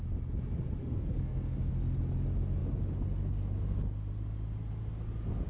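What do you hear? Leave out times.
Touring motorcycle's engine running steadily at road speed, heard from the bike with wind noise over the microphone.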